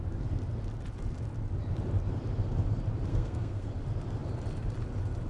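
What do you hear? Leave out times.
Low wind rumble over the microphone, with the radio-controlled scale Dewoitine D.26 model airplane droning overhead.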